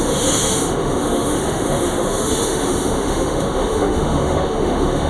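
Steady engine and road noise of a 2009 Orion VII transit bus, heard from inside the passenger cabin while riding.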